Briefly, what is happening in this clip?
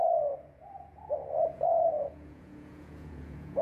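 Spotted dove cooing over and over, one short phrase after another with brief gaps between them.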